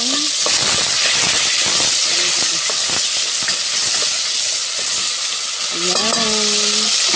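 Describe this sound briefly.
Tomato, onion and garlic sizzling steadily in hot oil in an aluminium cooking pot, with a utensil now and then clicking and scraping against the pot as they are stirred.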